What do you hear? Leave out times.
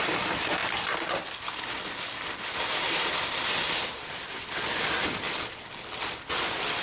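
Packing material crinkling and rustling as a package is unwrapped by hand, in uneven surges with no pauses.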